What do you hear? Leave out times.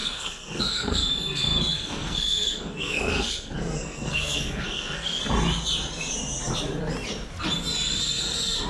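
A litter of piglets squealing constantly while suckling at a sow, with lower pig grunting underneath.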